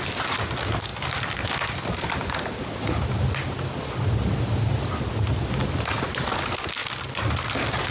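A hardcover picture book being handled: paper rustling and scattered small clicks and taps as the open book is lifted up, held, lowered again and a page is taken to turn.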